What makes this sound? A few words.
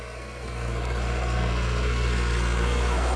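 vehicle engine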